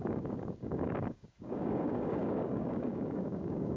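Wind blowing across the microphone outdoors, a steady rushing noise that cuts out briefly about one and a half seconds in and then carries on.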